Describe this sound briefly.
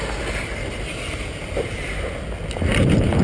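Ice-hockey skate blades gliding and scraping on rink ice, heard from a camera on the skater, with a few sharp clicks and knocks.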